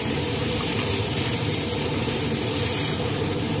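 Shredded chicken and vegetables sizzling steadily in a hot frying pan while being stirred with a plastic spatula.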